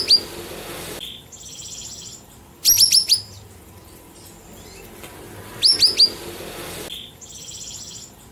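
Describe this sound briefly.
Siri-siri (cucak rawis) songbird calling.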